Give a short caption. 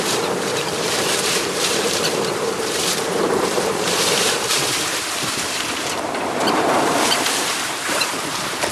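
Wind buffeting the microphone over the sea washing against a small fishing boat's hull, steady throughout with gusts coming and going.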